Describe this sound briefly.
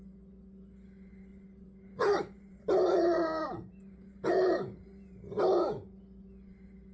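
Basset hound barking and baying.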